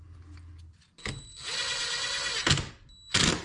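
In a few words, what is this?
cordless drill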